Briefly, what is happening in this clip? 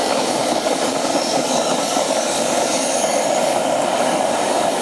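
Propane-started JetCat model gas turbine in an RC helicopter, lit and spooling up.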